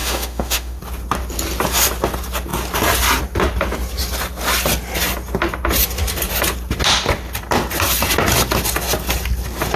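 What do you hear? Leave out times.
Plastic radiator fan housing being pushed and worked into its mounting slots by hand: irregular scraping, rubbing and clicking of plastic against plastic and metal.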